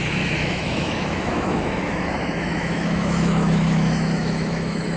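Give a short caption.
Road traffic on a bridge.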